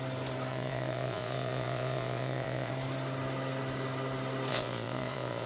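Bobcat E10 mini excavator's diesel engine running steadily under digging load, with a whine over it that dips briefly in pitch as the arm and bucket work. A single sharp clank comes a little before five seconds in.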